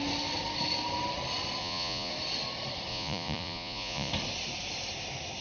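Randen Mobo 2001-series tram pulling away, its electric motors giving a rising whine as it accelerates. A few wheel clacks over the rail joints come about halfway through.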